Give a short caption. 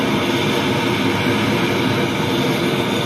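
Ulunthu vadas deep-frying in a kadai of hot oil over a gas burner: a loud, steady sizzle and roar that neither rises nor falls.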